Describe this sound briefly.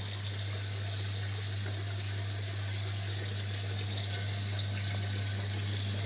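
Aquarium filter pump running with a steady low hum, with water splashing and trickling where the flow churns the surface.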